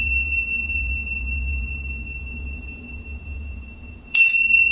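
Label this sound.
tingsha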